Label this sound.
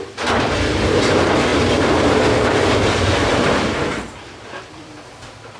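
kitchen noise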